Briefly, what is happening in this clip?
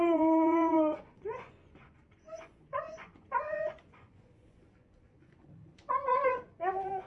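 Husky whining.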